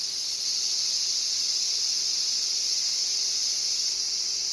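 Olive oil simmering around pieces of frigate tuna in a pot, giving a steady high hiss, with a faint steady low hum beneath it.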